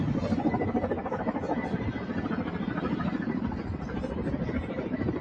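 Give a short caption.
Outdoor ambience of indistinct distant voices mixed with steady vehicle noise.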